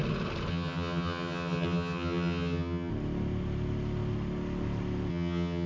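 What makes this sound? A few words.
outboard motor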